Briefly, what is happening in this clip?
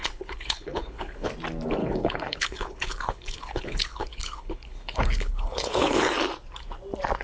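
Close-miked eating sounds from chewing sliced meat in a spicy broth: wet chewing with rapid clicks and smacks.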